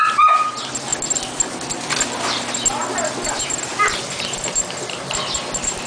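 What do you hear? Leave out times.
Five-week-old Siberian husky puppies whimpering and yipping.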